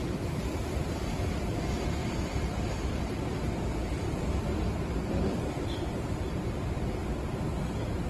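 Osaka Metro 30000A series subway train running, heard from inside the passenger car: a steady rumble of wheels on rail with a broad running noise that does not change.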